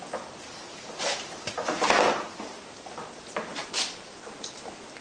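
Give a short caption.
Irregular metallic clinks, clicks and knocks of hand tools and parts being handled while a Predator 670 engine is reassembled, over a steady hiss.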